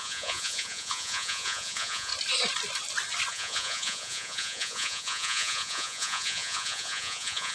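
Water rushing steadily along a small concrete irrigation ditch, with one short louder sound about two seconds in.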